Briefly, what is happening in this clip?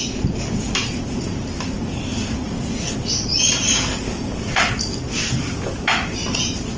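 Grooming scissors snipping through a cat's fur in quick runs of several cuts.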